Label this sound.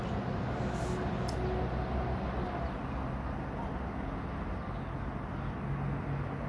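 ambient rumble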